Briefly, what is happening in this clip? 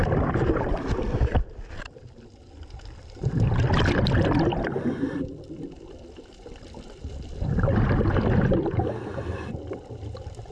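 Scuba diver breathing through a regulator underwater.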